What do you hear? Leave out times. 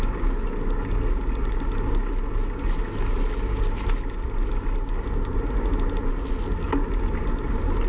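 Steady low rumble of wind and road noise on an action camera riding on a moving bicycle, with a few small clicks.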